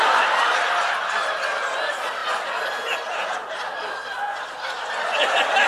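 Studio audience laughing after a joke, easing off a little midway and swelling again near the end.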